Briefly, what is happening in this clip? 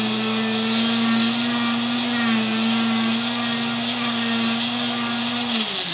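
Handheld rotary grinder running at high speed with an abrasive bit, grinding and polishing inside a port of an aluminium cylinder head. The steady whine wavers a little in pitch as the bit is worked against the metal.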